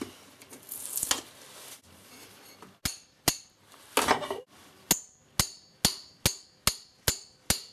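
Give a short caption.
Shoe repair work on a leather shoe: a hand tool scraping at the sole on an iron last.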